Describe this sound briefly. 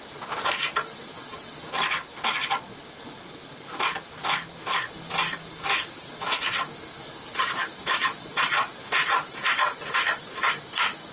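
Kitchen knife chopping tomatoes on a wooden chopping board.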